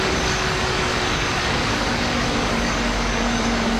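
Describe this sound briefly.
Pilatus PC-6 Porter's engine and propeller heard from inside the cockpit in flight: a steady, dense drone.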